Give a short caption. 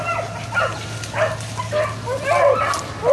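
Beagles baying as they run a rabbit's track: a string of short, overlapping yelping barks.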